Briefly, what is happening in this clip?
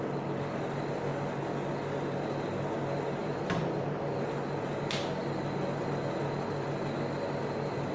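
Steady hum and whir of a rolled ice cream machine's refrigerated cold plate running. There are three brief light clicks.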